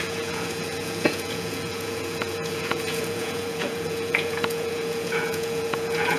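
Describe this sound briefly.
Dosa sizzling on a hot flat tawa as ghee is drizzled over it, with a steady faint hum underneath. A few light clinks.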